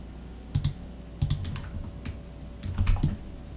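Irregular clicks of a computer mouse and keyboard, a dozen or so and often in pairs, with soft low thumps on the desk. The sound cuts off suddenly a little before the end.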